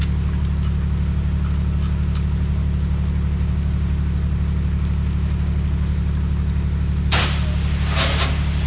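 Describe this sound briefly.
A soft-wash rig's motor drones steadily and low.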